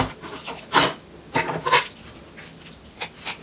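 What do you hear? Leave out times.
Kitchen scissors snipping through a raw cod's fins, heard as a scattered run of short snips and clicks mixed with the wet sounds of the fish being handled on a plastic cutting board.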